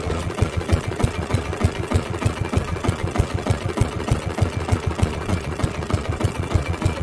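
Small engine of a motorized outrigger fishing boat running steadily, with a rapid, even pulsing beat.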